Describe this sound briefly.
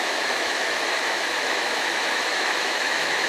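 JCB JS205 tracked excavator at work: its diesel engine and hydraulics make a steady drone.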